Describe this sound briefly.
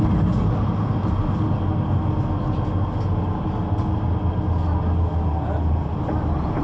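Solaris Urbino 18 III articulated city bus running on its DAF diesel engine and Voith automatic gearbox.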